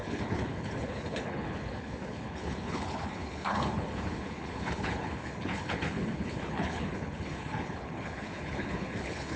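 Freight wagons, open gondolas and container flatcars, rolling past while the train picks up speed: a steady rumble of steel wheels on the rails. One sharp clank about three and a half seconds in, with a few fainter knocks after it.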